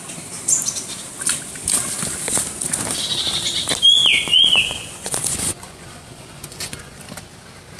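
A small fish hooked on a bamboo pole thrashes and splashes at the pond's surface as it is pulled out, with quick sharp water slaps that stop suddenly about five and a half seconds in. Two short high chirps falling in pitch sound over the splashing about three and a half seconds in.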